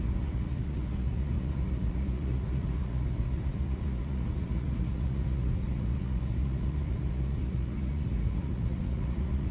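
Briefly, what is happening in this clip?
Steady low rumble and hum of a ferry's engines and machinery, heard aboard the Jumbo Ferry Aoi, with a constant low drone.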